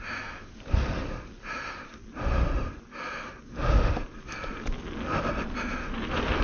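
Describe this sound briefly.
Mountain biker breathing hard while riding, with repeated heavy exhales that puff onto the microphone.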